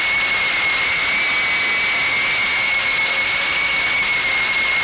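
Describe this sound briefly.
Brushless motors and 2-inch propellers of a GEPRC Cygnet FPV drone whining steadily at a high, nearly constant pitch in flight, over a steady hiss of air.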